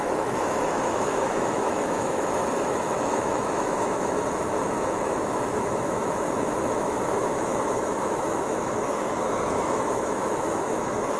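A jeweller's soldering torch burning with a steady, even rushing hiss as it heats a sterling silver ring joint to flow easy solder.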